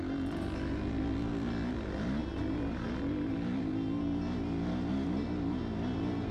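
Enduro motorcycle engine revving, its pitch rising and falling again and again as the throttle is worked, with a brief drop about two seconds in.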